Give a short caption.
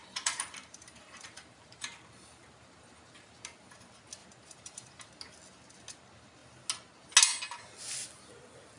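Sparse metal clinks and scrapes of hand tools, a screwdriver and a spanner, on the steel nuts and bolts that fasten a handle to an iron tool head as they are tightened.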